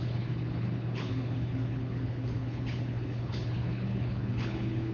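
A steady low hum of room noise, with a few faint, short hisses over it.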